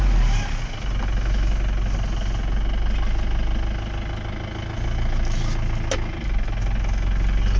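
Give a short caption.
Vehicle engine idling steadily.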